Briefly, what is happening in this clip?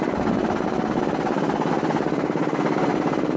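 Helicopter engine and rotor noise, a steady dense drone with no let-up.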